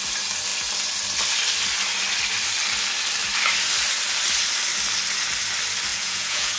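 Diced raw chicken sizzling steadily in hot butter and oil in a nonstick frying pan, stirred with a wooden spatula.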